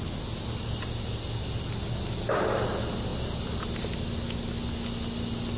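Steady high-pitched chorus of insects, with one sudden sharp thump about two and a half seconds in that dies away over half a second.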